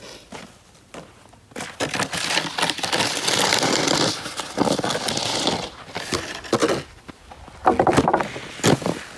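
Plastic snow shovel scraping over packed snow for a few seconds, then separate crunching footsteps in the snow, the loudest crunch a little before eight seconds in.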